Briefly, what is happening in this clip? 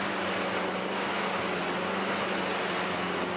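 Open river boat's engine running with a steady drone under way, over the rush and splash of water along the hull and wind.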